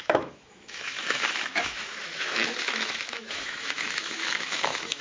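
Scissors snip the Priority Mail mailer sharply near the start. Then the mailer rustles and crinkles steadily as it is handled and opened.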